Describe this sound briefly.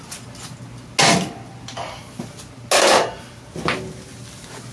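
Handling knocks and clunks on a metal-topped workbench as the headliner board and spray-adhesive can are moved: a few light taps.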